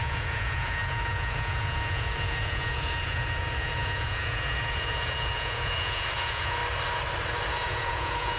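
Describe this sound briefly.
Emirates Airbus A380's four jet engines at takeoff thrust as it accelerates down the runway past the listener, with a deep rumble and a steady high whine.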